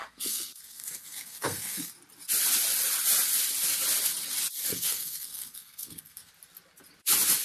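Thin clear plastic sheeting crinkling and rustling as it is handled and pulled taut. It is loudest for a couple of seconds about two and a half seconds in, then fades, with a short sharp rustle near the end.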